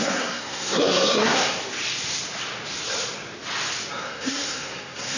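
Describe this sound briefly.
Straw brooms sweeping across the sand-covered earthen floor of a sumo practice ring in repeated scratchy strokes.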